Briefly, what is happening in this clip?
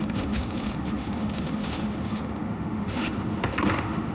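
Crinkling and rustling of a thin plastic wrapper as a microfiber cleaning cloth is unwrapped by hand.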